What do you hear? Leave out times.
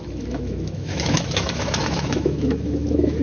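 Domestic pigeons cooing, several birds at once.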